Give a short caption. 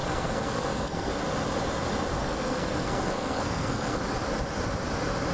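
Steady rushing noise on the flight deck of an Ilyushin Il-86 in flight: airflow and engine noise with a faint steady hum.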